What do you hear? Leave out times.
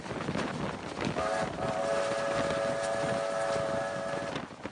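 Steam locomotives 3016 and 3642 running side by side at speed: a steady rush of exhaust, wheels and rails with wind noise on the microphone.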